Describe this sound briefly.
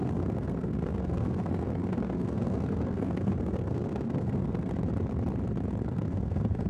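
Wind blowing hard across the camcorder's microphone.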